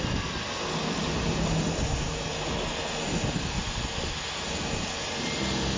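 Pressure washer comes on and runs steadily: a loud, even rush of pump noise and the high-pressure water jet hissing against concrete.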